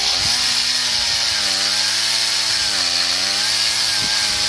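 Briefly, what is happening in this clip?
Chainsaw on an Alaskan chainsaw mill ripping lengthwise through a wide ash log, running at full throttle under heavy load. Its engine pitch keeps sagging and recovering as the cut goes on.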